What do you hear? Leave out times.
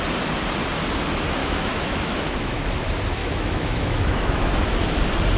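Wind blowing on the microphone.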